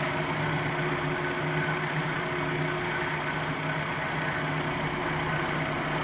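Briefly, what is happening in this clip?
Kokusan CS77 basket centrifuge running at speed, its electric motor and spinning 18-inch basket giving a steady hum and whine.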